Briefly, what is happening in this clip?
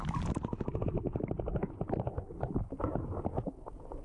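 Muffled underwater rumbling and gurgling, with many quick knocks and crackles of water moving around a submerged camera.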